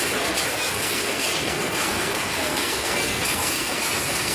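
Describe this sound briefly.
Freight car wheels and trucks of a stone train rolling past close by on jointed track: a steady rumble and clatter of steel wheels on rail, with faint clicks and brief wheel squeal.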